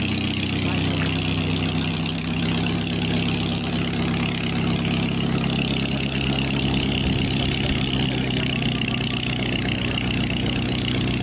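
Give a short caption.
Light aircraft's piston engine idling on the ground at low revs, a steady even drone whose pitch shifts slightly now and then.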